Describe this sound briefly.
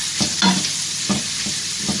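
Chicken and bacon pieces sizzling gently in a ceramic-coated frying pan on low heat while a wooden spatula stirs them, with small scrapes and ticks.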